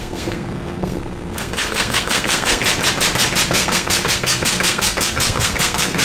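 A small hand spray bottle misting hair in quick puffs, about five short hisses a second, starting about one and a half seconds in and stopping near the end.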